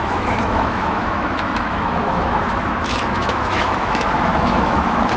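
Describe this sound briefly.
Steady road traffic noise: cars running past on a rain-wet street, with a few faint ticks over it.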